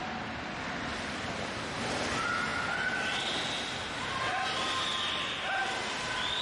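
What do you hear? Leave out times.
People cheering and shouting at a swimming race, their voices rising and falling in long calls, over a steady wash of splashing water and pool-hall noise.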